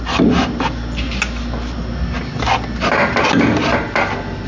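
Exhaust pipe being worked into a muffler during a test fit: metal rubbing and scraping, with several sharp knocks and a denser run of scrapes and clanks about three seconds in.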